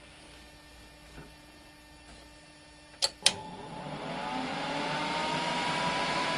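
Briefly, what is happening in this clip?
Air-cooled desktop PC powering on: two clicks.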